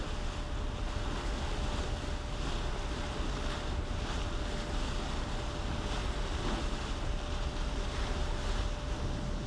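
Bow wave rushing and splashing along the hull of a small passenger ship under way at sea, with heavy wind buffeting the microphone and a steady hum from the ship.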